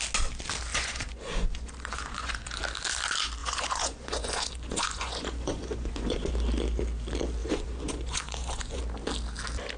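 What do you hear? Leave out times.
Edible coloured paper sheets being bitten and chewed right at the microphones: crisp crackling bites in clusters.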